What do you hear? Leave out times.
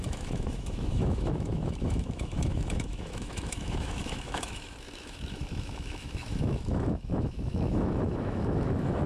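Mountain bike rolling fast over a dry dirt trail: tyre noise on the dirt and rattling knocks from the bike over bumps, under heavy wind buffeting on the microphone.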